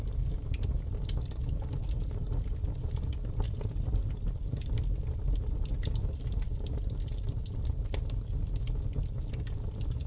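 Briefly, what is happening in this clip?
Small fire of crumpled paper burning, with irregular sharp crackles over a low steady rumble.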